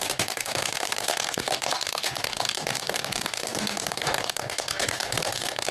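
Several people rapidly slapping their palms on a hard stage floor: a fast, irregular patter of sharp slaps.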